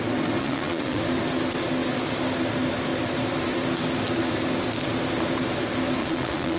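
Steady workshop machine hum with two low held tones, and a few faint light clicks of small metal tool holders and cutter inserts being handled.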